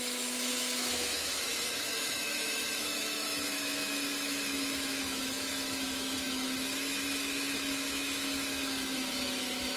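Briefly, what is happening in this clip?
Parkside portable metal band saw running and cutting through a rusty steel bar.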